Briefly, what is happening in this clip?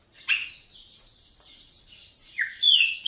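A bird chirping.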